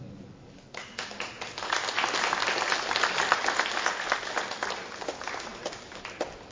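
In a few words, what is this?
applause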